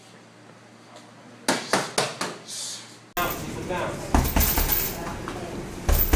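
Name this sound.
punches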